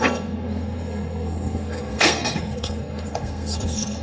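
A steady low hum with a few sharp knocks or clunks. The loudest comes a little past one and a half seconds in, a smaller one near the start and another near the end.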